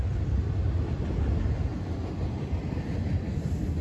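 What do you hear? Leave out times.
Freight train rolling past at close range: a steady, loud rumble of steel wheels on the rails as a string of flatcars loaded with track-maintenance machines goes by.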